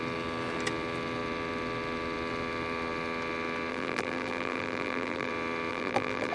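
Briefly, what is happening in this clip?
Steady hum of many held tones over a low rumble inside the cabin of a 2011 Ford Edge being driven with its rear hatch open, with a couple of faint clicks.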